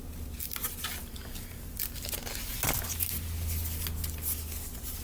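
A thick-paged board book being handled and its pages turned: light rustling and scattered soft clicks, with one sharper knock about halfway through.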